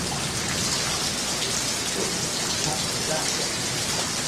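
Rain falling steadily in a thunderstorm, an even hiss with no breaks.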